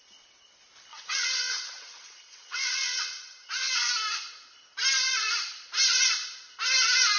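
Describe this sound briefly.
Hadada ibis calling.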